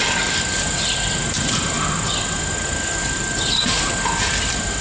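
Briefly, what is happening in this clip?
Steady high-pitched insect chorus, with scattered crackles and snaps of a wood fire being laid and lit, bunched into a couple of busier spells, and a few short chirps.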